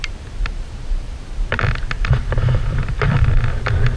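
A skier shifting about in soft snow on a helmet camera: scattered scrapes and crunches, a quick cluster of them about halfway in and a few more near the end, over a low rumble on the microphone.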